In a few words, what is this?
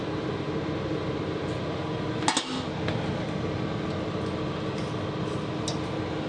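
metal clicks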